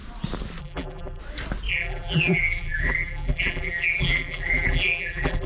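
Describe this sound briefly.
Footsteps walking steadily on paving stones, with a songbird singing three short warbling phrases.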